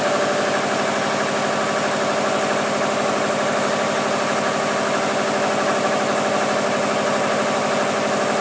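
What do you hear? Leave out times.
2002 Subaru WRX's turbocharged 2.0-litre flat-four idling steadily, warming up to operating temperature after a cam seal replacement.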